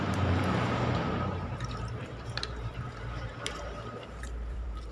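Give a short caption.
Fingers squishing and kneading a handful of rice, fried noodles and sauce on a paper food wrapper, with small wet clicks.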